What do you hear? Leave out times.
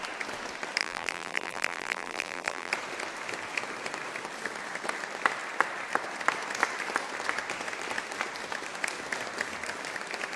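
Audience applauding steadily: many hands clapping in a dense patter, with single sharper claps standing out.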